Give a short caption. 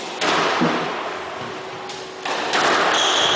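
Squash rally.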